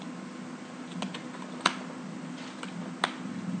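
A deck of tarot cards handled and shuffled by hand: faint rustling with a few sharp card clicks, the loudest a little under two seconds in.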